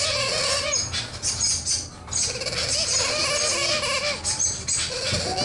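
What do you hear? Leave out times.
Blue-headed parrot (Pionus) chicks about a month old, giving harsh, raspy begging calls.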